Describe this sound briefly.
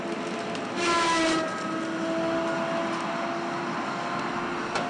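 Heavy logging machinery running: a steady diesel engine drone with a few sharp clanks.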